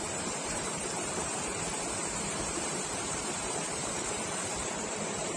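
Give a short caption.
Hill stream pouring down a small rocky cascade, a steady rushing splash of falling water.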